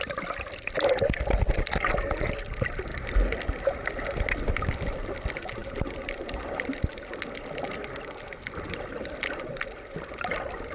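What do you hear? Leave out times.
Underwater sound picked up by a submerged camera: water gurgling and bubbling.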